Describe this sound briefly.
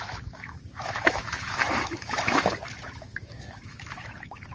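Shallow muddy water splashing and sloshing in irregular bursts as catfish are grabbed by hand and thrash.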